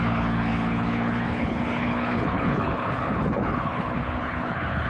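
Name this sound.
vehicle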